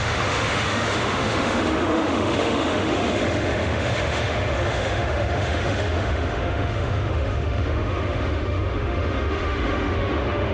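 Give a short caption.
Jet airliner's engines running loud close by.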